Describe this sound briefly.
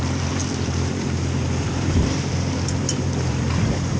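Boat engine running underway, with water rushing along the hull and wind on the microphone.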